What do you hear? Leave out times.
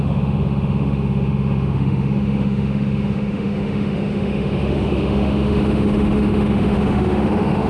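Diesel farm tractor engine running steadily as it pulls a mounted grass mower across a lawn. It grows louder as the tractor passes close.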